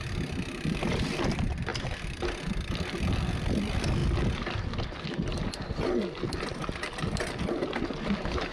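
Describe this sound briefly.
Mountain bike, a 29-inch hardtail, riding fast down a dirt trail: tyres rumbling over the ground and the bike rattling, with frequent sharp knocks from roots and rocks. Wind buffets the microphone.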